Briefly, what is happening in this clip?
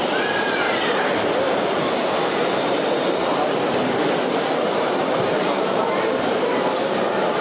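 Steady, loud din of a crowd of many voices echoing in a large exhibition hall.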